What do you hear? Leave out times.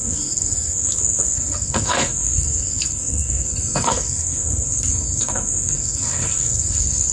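A steady, high-pitched chorus of forest insects.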